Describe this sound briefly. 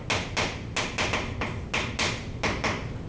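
Chalk writing on a chalkboard.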